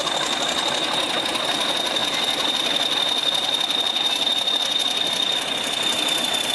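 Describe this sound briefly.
Class 40 diesel locomotive 40106 passing with a train, its turbochargers giving a loud, steady whistle.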